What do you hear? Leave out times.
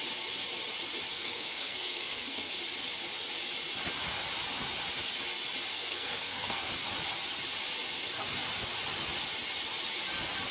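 Large sawmill band saw running and cutting log slabs into small beams: a steady, loud, high-pitched sawing noise that holds constant without pause.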